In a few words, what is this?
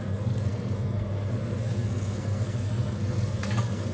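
frying food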